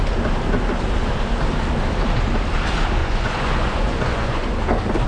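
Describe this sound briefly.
Four-wheel-drive vehicle driving over a rough, wet tunnel floor: steady engine and tyre rumble with a stream of small rattles and crunches, echoing inside the tunnel.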